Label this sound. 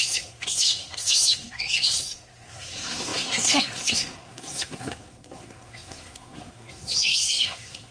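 macaque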